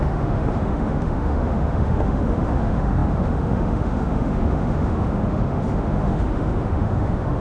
Nihonbashi - Thunder Upon the Bridge
“Just as the city prospers, one hears the feet of people and horses beating like thunder upon the bridge.” – Miura Joshin
We tend to assume that urban soundscapes have gotten louder over time, which makes the area of Nihonbashi an interesting case study that demonstrates how this may not always be the case: The bridge of Nihonbashi has historically been described as unbearably noisy, but today is actually one of the quieter urban areas that I visited along the Tōkaidō, despite its continued role as the official literal centre of Tōkyō. Modern shoes make a much softer and duller sound than the wooden sandals that were popular in Miura Joshin’s time, and horses are obviously far less common. What’s more, the bridge itself is no longer wooden but is instead made of a sturdier and much less resonant stone material. However, a thunderous sound does pervade to this day: that of the constant drone of traffic which I would find hardly ever ceased during the 500+km journey that lay before me.
Tōkyō-to, Japan, 10 March 2015